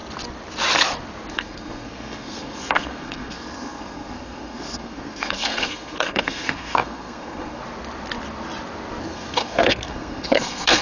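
Scattered knocks and clicks of a wooden sewing-machine base and its metal fittings being handled, about a dozen, the loudest two near the end.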